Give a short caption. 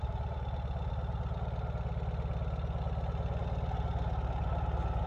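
2022 Ural Gear Up sidecar motorcycle's air-cooled 750 cc boxer twin idling steadily.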